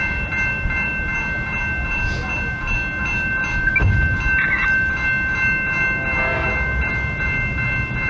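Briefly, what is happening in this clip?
Distant horn of an approaching train, held as a steady chord of several unbroken tones.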